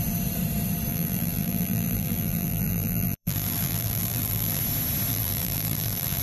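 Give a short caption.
Steady, loud drone of a small propeller plane's engines in flight, heard from inside the cabin.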